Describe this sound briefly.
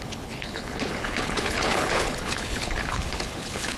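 A cat chewing and licking boiled carp off a plastic plate: irregular small wet clicks and smacks.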